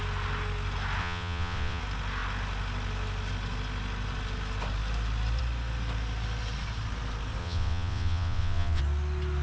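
John Deere 320D skid steer's diesel engine running steadily, its level rising about halfway through and again near the end as it works the asphalt piles.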